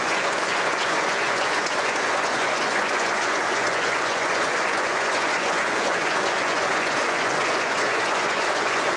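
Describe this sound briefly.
Audience applauding, many people clapping at an even level with no let-up.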